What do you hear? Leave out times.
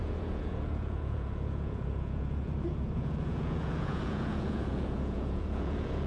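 Motor scooter being ridden along.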